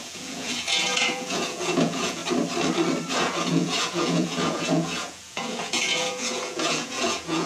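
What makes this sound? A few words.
sizzling pot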